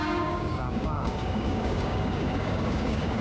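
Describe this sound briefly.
Tokyo Metro 6000 series electric commuter train running past at close range, its wheels rumbling on the rails.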